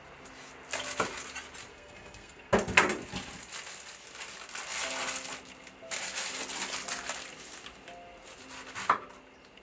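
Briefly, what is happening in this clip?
Kitchen prep: sharp knocks and clinks of hands, a knife and utensils on a wooden cutting board.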